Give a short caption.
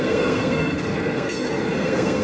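Electric suburban trains (Comeng and Siemens sets) running past close by: a steady rumble of wheels on the rails, with a couple of thin, steady high tones over it.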